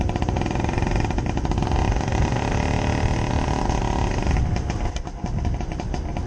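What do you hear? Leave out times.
Small moped engine running steadily as the bike is ridden along a rough dirt track, with a fast, even exhaust chatter.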